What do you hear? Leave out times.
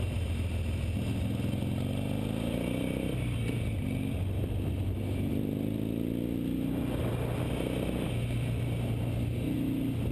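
Harley-Davidson Nightster's V-twin engine running under way, its pitch climbing several times as the rider rolls on the throttle between corners and dropping back in between, over a steady rush of wind and road noise.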